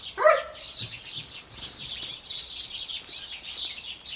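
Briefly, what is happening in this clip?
A flock of small aviary songbirds chirping and twittering together in a dense, continuous chatter.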